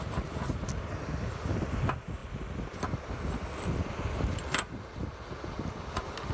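Fan-deck motor of a Calorex pool dehumidifier spinning a 3D-printed fan blade: a steady low rumble with air rushing, and a few sharp clicks or knocks, the clearest about two and four and a half seconds in.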